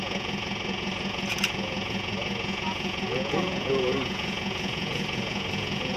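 A vehicle engine idling with a steady, evenly pulsing hum. Low voices talk briefly a little past halfway, and there is one sharp click just under one and a half seconds in.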